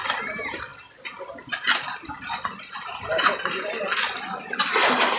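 Shovels and hoes striking and scraping wet gravel and mud, a sharp knock every second or so, with a longer scrape near the end.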